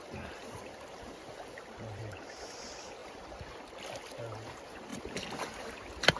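Shallow creek water running and lapping over stones. From about five seconds in, a quick run of sharp clicks and knocks, louder than the water.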